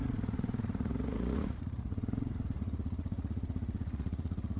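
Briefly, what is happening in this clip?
Close-up sport quad engine running while it is ridden over a rough dirt trail. The engine revs up and eases off again and again, with some rattle from the machine.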